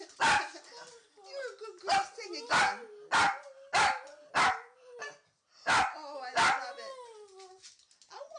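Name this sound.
dog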